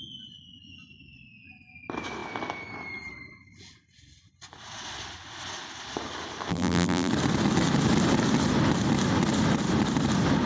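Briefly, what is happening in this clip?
Fireworks from a castillo.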